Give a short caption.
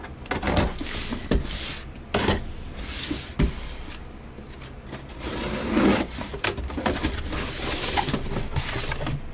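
A cardboard shipping case being torn open and its cardboard boxes slid out and set down in stacks: faint tearing, scraping and rustling of cardboard with scattered light knocks.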